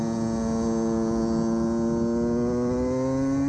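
Suzuki Valenti SM 50's two-stroke 50cc engine under way, held at a steady pitch, then climbing slightly near the end as the revs rise.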